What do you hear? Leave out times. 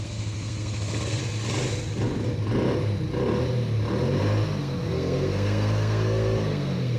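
Yamaha Badger 80 ATV's small four-stroke single-cylinder engine running, with the throttle worked so its pitch rises and falls. It sounds pretty good, running now that spark has been restored by bypassing the neutral safety switch.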